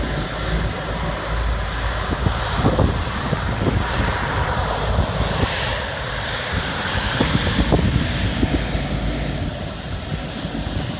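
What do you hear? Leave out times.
Engines of emergency vehicles running at idle, with faint tones gliding up and down over them.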